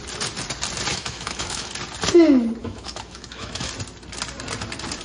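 Plastic cereal bag crinkling as it is handled and cut open with scissors, with a brief, loud sound falling in pitch about halfway through.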